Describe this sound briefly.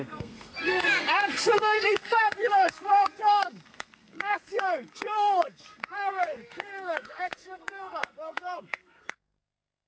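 Touchline spectators yelling excitedly as an attack closes on goal.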